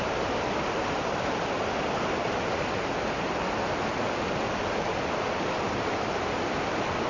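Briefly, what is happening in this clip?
Mountain creek rushing over rocks through a whitewater riffle: a steady, even rush of water.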